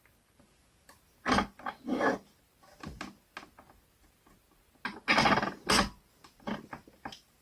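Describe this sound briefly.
Deer antler in a plastic sleeve being handled and clamped in a bench vise.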